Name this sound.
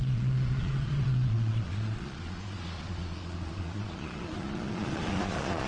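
vehicle engine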